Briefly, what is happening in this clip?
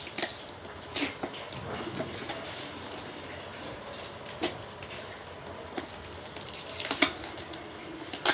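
Brown packing tape and wrapping being peeled and torn off a parcel by hand: irregular crinkling and ripping rustles, coming in quick clusters with short pauses.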